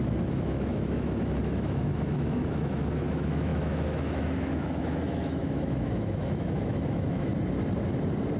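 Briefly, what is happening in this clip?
A motorcycle riding at a steady speed, its engine running with a constant drone mixed with road and wind noise.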